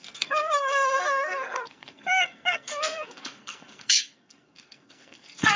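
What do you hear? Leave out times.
Red-fronted macaw vocalizing in protest at someone reaching for his toys. It gives two wavering, whining calls, a brief thin high squeak.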